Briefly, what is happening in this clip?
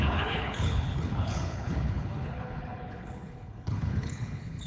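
Basketball bouncing on a hardwood court with shoe squeaks and players' shouts echoing in a large sports hall.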